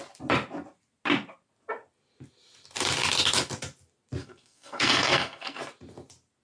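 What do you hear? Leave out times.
A deck of oracle cards being shuffled: a run of short papery flicks and riffles.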